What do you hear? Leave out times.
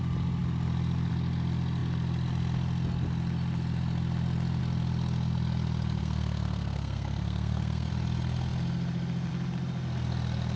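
John Deere 5050D tractor's three-cylinder diesel engine running steadily under load while pulling a rotary tiller through flooded mud, its pitch shifting slightly now and then.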